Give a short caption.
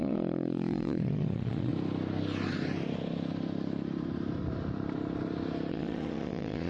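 Several motorbikes passing on the road one after another, their engines rising and falling as each goes by.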